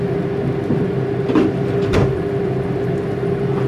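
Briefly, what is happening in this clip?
Steady hum of a running kitchen appliance, with a few short clatters of pots and cooking utensils.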